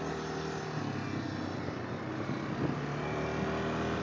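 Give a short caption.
Four-wheeler (ATV) engine running while the machine is ridden.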